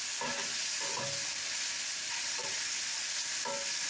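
Cubes of steak sizzling as they sear in a pot on a camp stove. A metal fork scrapes and knocks against the pot several times as the meat is turned.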